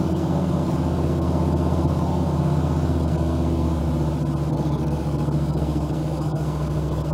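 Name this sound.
car engine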